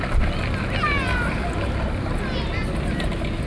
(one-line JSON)
{"title": "Ruifang Station, New Taipei City - Square", "date": "2012-11-13 18:45:00", "latitude": "25.11", "longitude": "121.81", "altitude": "63", "timezone": "Asia/Taipei"}